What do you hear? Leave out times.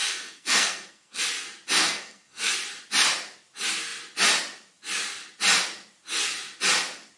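A man breathing rapidly and forcefully through the nose in a dynamic-breathing exercise.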